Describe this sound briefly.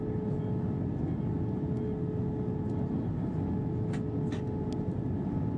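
Cabin noise of an Airbus A321 in flight: a steady, loud roar of its CFM56 engines and the airflow, with a constant droning tone over it. A few faint clicks of the cabin come through now and then.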